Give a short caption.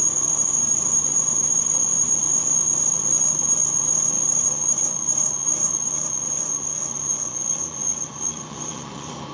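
AMMCO brake lathe running with its arbor spinning while a cutting bit faces the arbor's end; the cutter gives a thin, high-pitched squeal over the machine's steady hum.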